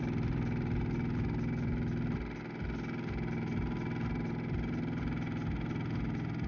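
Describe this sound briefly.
Kubota RT140 walking tractor's single-cylinder diesel engine running steadily under load with a fast, even thudding, hauling a loaded rice trailer.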